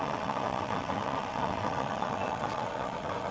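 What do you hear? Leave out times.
Used-oil burner stove running with a blue flame.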